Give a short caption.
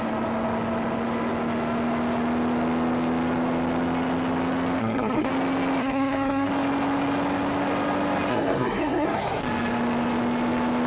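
Toyota Supra's turbocharged straight-six under load, heard from inside the car.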